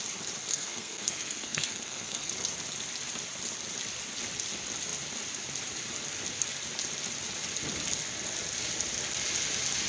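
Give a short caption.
Steady rain falling on a wet paved street, with scattered drops tapping.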